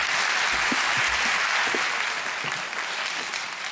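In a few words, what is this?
audience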